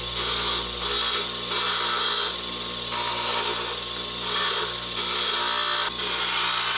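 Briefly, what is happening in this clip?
Bench grinder running with a steady motor hum while a steel chisel is pressed against the grinding wheel in repeated passes, grinding away its beveled sides to form a fishtail. The grinding noise starts and stops with each pass.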